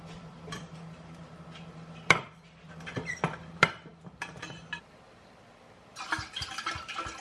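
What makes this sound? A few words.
pouring water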